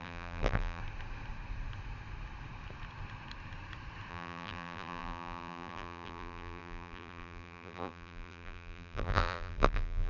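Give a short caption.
Steady low rumble of a small fishing boat's outboard motor running.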